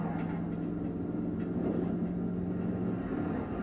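A low, steady drone over a low rumble from the episode's soundtrack playing on the TV. The drone stops about three seconds in.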